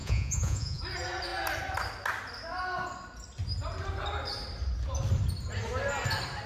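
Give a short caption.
Volleyball play in a gymnasium: repeated sharp hits of the ball and the ball bouncing on the hardwood court, echoing in the large hall.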